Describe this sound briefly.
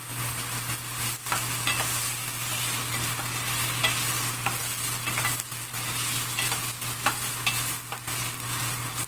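Sliced carrots sizzling in oil in a stainless steel frying pan.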